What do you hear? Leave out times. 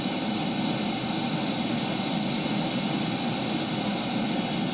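Steady hiss of radio static from a software-defined radio receiver tuned near 433.9 MHz, the band used by wireless remote controls; no distinct signal stands out from the noise.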